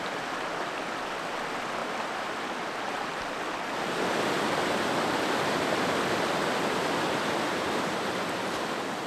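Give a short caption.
Open river water rushing over rocks in a rapid.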